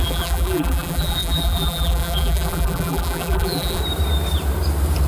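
Birds calling with thin high whistles: a few short notes and two longer held notes that drop at the end, over a steady low rumble.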